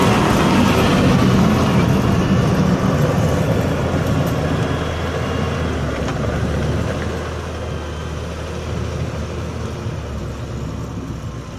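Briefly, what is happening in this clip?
A JCB Fastrac 2140 tractor's diesel engine running steadily as it plows snow.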